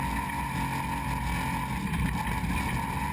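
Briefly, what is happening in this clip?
Desert race truck's engine running hard at speed over a dirt course, with road and wind noise as heard from a camera mounted on the truck.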